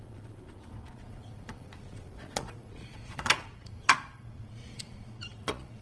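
A few sharp metal clicks and taps from a hand tool working a hose clamp onto a car's lower radiator hose, the last several coming in a quick cluster near the end, over a steady low hum.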